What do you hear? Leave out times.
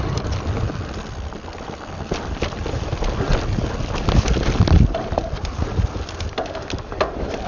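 Mountain bike riding over a rough trail: low wind and tyre noise with scattered knocks and rattles.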